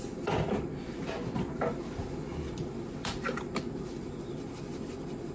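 Black pepper being added to a stainless steel bowl: a few sharp clicks, the loudest about half a second in, with fainter ticks near two and three and a half seconds in.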